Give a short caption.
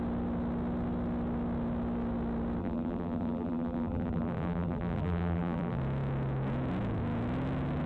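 Off-road buggy engine running loud and close, heard from on board, its revs rising and falling again and again under throttle.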